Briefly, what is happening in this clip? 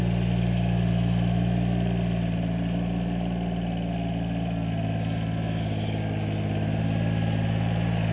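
Ford 555 backhoe's engine running while digging, its pitch shifting as it works.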